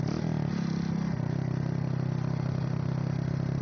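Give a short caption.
Motorcycle engine running as the bike rides along.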